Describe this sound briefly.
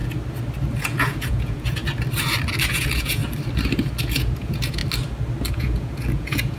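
Paper folding by hand: small origami paper cubes being creased, pressed and fitted together, giving scattered crinkles and small clicks of paper.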